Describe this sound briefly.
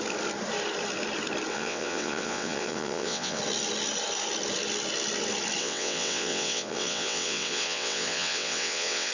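Wood lathe running while a Thompson bowl gouge cuts a spalted oak bowl blank: a steady hiss and rasp of the cut over the lathe's hum.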